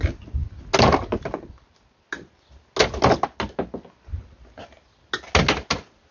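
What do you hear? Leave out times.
Side cutters snipping through appliance cables, with rustling and clunks as wire and plastic appliances are pulled about. Short sharp snaps and knocks come one at a time throughout.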